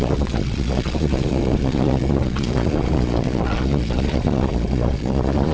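Wind buffeting the microphone of a mountain bike descending a rough downhill trail, with steady tyre and drivetrain noise and frequent short rattles and knocks from the bike over the terrain.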